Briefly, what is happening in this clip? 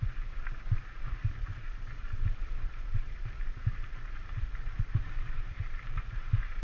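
Mountain bike riding over a dirt single track, heard from a camera mounted on the bike or rider: a steady low rumble with frequent thumps and rattles as the bike jolts over bumps and rocks.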